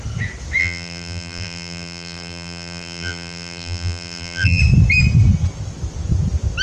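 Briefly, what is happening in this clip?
Birds chirping: a few short, thin chirps spaced out.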